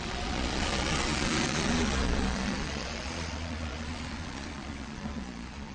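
A road vehicle passing close by on the street: a low rumble with tyre hiss that swells to its loudest about two seconds in, then slowly fades away.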